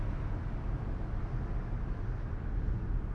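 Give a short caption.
Road noise from a moving car on a snowy road, heard inside the cabin: a steady low rumble of tyres and road, swelling a couple of times as other cars pass.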